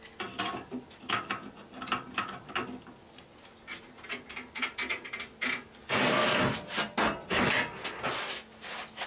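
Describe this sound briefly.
Steel parts being handled and clamped on a steel table: scattered clanks and clicks, some with a short metallic ring.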